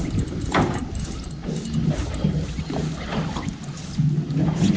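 Water slapping against the hull of a fishing boat on the open sea, over a low uneven hum, with one sharp knock about a second in.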